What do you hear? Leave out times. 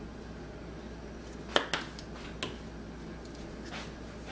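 Handling clicks from a plastic flip-top spice jar.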